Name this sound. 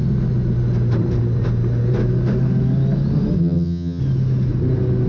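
car engine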